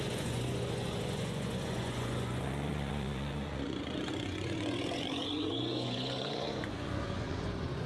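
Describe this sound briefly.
Classic Volkswagen Beetle's air-cooled flat-four engine revving as the car accelerates away, its pitch rising in several sweeps.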